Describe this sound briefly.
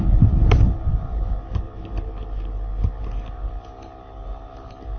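Computer keyboard keystrokes and mouse clicks, scattered and irregular, over a faint steady hum.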